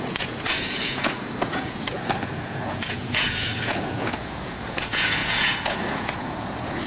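Skateboard wheels rolling on concrete, with sharp clacks of the board and three short scraping sounds of about half a second each.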